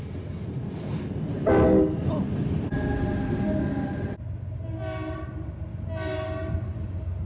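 Diesel locomotive horn sounding four blasts as the locomotive passes: a very loud short blast about one and a half seconds in, a longer held chord just after, then two more blasts near the end. The locomotive's engine rumbles steadily underneath.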